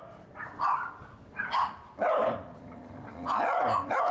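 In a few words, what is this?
dog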